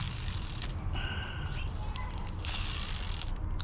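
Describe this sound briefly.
A baitcasting fishing reel handled in the hands: scattered sharp clicks and short rasping stretches as its handle and parts are worked, with a steady low hum behind.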